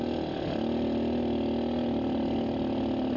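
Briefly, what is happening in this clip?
Jaguar quad bike's engine running under throttle over sand, its revs rising and falling.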